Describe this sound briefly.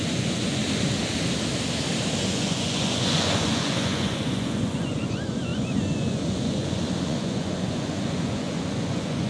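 Ocean surf breaking along the shore: a continuous rush of water.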